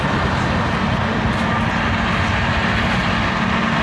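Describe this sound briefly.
Steady noise of vehicle engines running and street traffic, an even sound with no distinct events.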